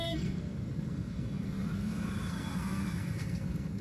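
Car engine and road noise heard from inside the cabin while driving, a steady low rumble. A brief high-pitched tone sounds right at the start.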